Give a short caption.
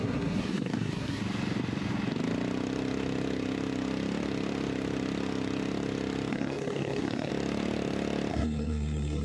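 Crosskart's Predator 459 single-cylinder engine running hard under load through a lap, its revs rising and falling.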